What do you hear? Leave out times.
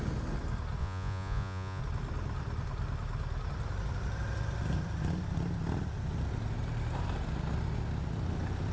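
A 2014 BMW R1200RT's boxer twin engine pulls away and accelerates, its pitch climbing through the gears.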